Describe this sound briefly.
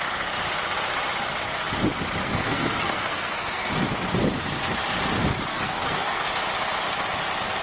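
Small riding lawn tractor's engine running steadily as it drives past pulling a loaded trailer.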